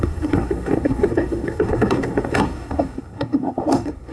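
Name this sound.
screwdriver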